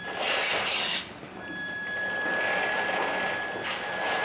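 An RC scale military truck's electric motor and gears whirring: two short bursts, then a steady whine for about three seconds.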